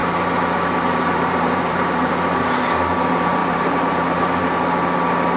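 Machine tool running steadily while a drill bit bores through a thick acrylic block, an even mechanical hum. About two and a half seconds in there is a brief scrape as the bit is drawn out of the hole, and a thin high tone comes and goes after it.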